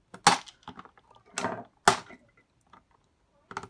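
Sharp clicks and short scrapes of long-nose pliers working a wire spring clip off the plastic control-knob housing of an electric shower. There are three louder clicks in the first two seconds and one more near the end.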